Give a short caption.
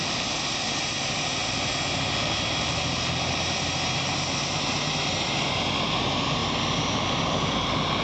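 Helicopter turbine engine running steadily on the ground, a thin high whine over a dense, even rotor and engine noise.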